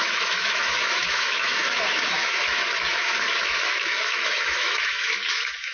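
A room full of people applauding. The clapping is a steady, dense wash that dies away near the end.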